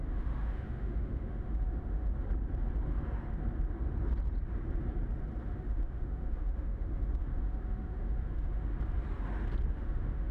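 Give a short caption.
Quest velomobile rolling fast on a wet road, heard from inside the closed shell and hood.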